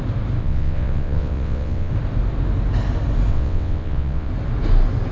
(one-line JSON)
{"title": "Acropoli-Syngrou, Athens, Greece - (533) Metro ride from Acropoli to Syngrou", "date": "2019-03-09 16:16:00", "description": "Binaural recording of a metro ride with line M2 from Acropoli to Syngrou.\nRecorded with Soundman OKM + Sony D100.", "latitude": "37.97", "longitude": "23.73", "altitude": "84", "timezone": "Europe/Athens"}